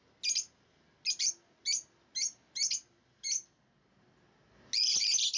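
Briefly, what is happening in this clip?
Caged lovebirds calling.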